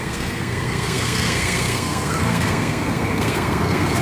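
Boeing 777-300ER on final approach: the steady rumble of its GE90 engines with a faint whine, growing slowly louder as it nears.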